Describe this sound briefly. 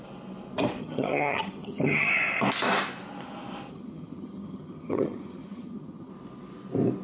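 Glass beer bottle being opened with a bottle opener.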